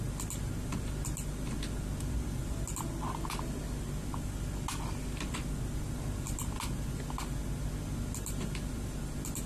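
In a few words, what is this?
computer keyboard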